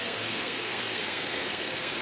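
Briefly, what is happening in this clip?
Weco Pink Power ground fountain firework burning: a steady rushing hiss of sparks, slowly getting louder as the fountain builds.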